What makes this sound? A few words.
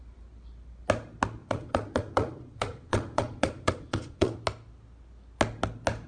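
glass scraping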